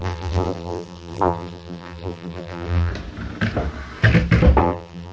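Irregular knocks and thumps, a few scattered ones and a louder cluster about four seconds in.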